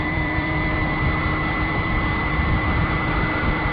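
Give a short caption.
An RC model airplane's motor and propeller running steadily at flying throttle, picked up by a camera on board, with wind rushing over the microphone.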